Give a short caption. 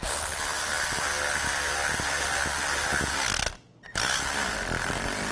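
Cordless electric ratchet running as it drives screws down, in three long spells.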